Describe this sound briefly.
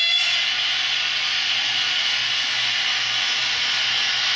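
Sound-equipped model WDG 4P diesel locomotive sounding its horn: four short blasts.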